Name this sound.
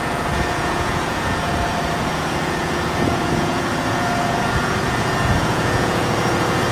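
truck engine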